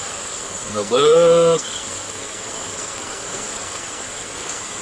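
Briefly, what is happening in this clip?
Honey bees buzzing steadily around open hive boxes.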